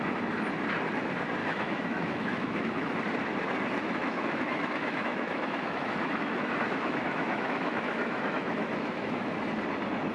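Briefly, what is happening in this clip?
Steady, loud rolling noise of a mixed freight train's cars passing close by: steel wheels running on the rails, with a faint high-pitched ring at times.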